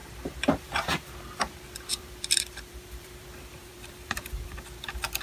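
Small metal clicks and taps of a bolt and nuts being fitted by hand into a home-made cross-feed stop on an Atlas lathe. They come in an irregular cluster during the first second or so and again from about four seconds in.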